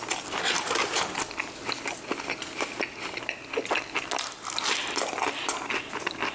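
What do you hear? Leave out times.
Close-miked eating: crunchy fried chicken wings being bitten and chewed, a steady run of irregular crunches, crackles and wet mouth clicks.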